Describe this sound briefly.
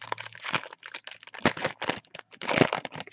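Plastic wrapper of a football trading-card pack being torn open and crumpled by hand.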